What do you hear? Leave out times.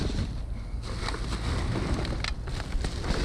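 Wind buffeting the microphone in a steady low rumble, with scattered knocks and rustling from items being handled while rummaging through a dumpster.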